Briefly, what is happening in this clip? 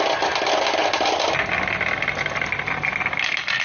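Marbles rolling and clattering down a toy marble-run track, with dense rapid clicking over a continuous rolling rumble.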